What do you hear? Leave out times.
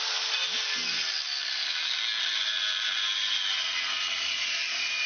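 Handheld angle grinder cutting metal: a steady high whine over a gritty hiss, the whine slowly sinking in pitch.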